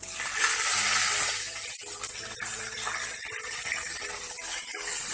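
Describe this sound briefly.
Green bell pepper pieces sizzling in hot oil in a frying pan.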